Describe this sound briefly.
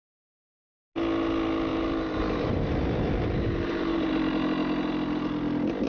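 Dirt bike engine revving hard and falling back through the gears while riding.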